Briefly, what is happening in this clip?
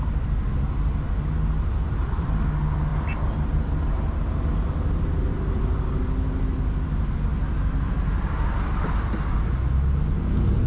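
A 2004 Mustang GT's 4.6-litre V8 running through a new Borla ATAK cat-back exhaust with a catless X-pipe, heard from inside the cabin.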